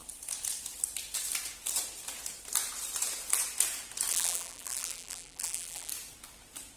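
Plastic wrapper of a Torku Gofret wafer bar crinkling and crackling as hands handle it, a quick irregular run of crackles for about six seconds, then a single sharp click near the end.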